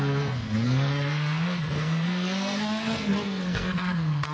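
Off-road 4x4 buggy's engine revving hard under load on a dirt track, its pitch dipping briefly near the start, then climbing steadily and holding high. A rushing hiss runs alongside the engine.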